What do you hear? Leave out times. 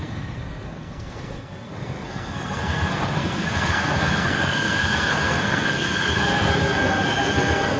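Rhaetian Railway electric multiple unit passing close by.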